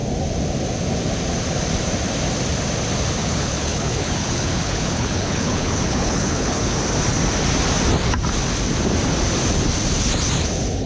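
Whitewater rapids at high flow rushing loudly and steadily around a kayak in the current.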